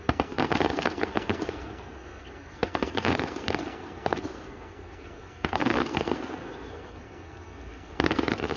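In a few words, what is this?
fireworks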